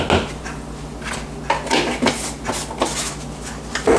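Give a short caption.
A plastic baking powder tub and a measuring spoon being handled: the lid coming off and the spoon scooping and tapping, heard as scattered small clicks, taps and scrapes over a faint low hum.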